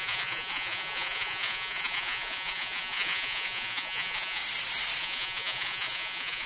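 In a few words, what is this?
frying pan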